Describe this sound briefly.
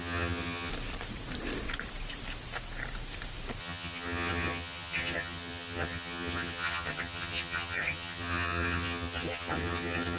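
Chewing gum close to a microphone: soft wet smacks and small mouth clicks at an irregular pace, with a few sharper clicks.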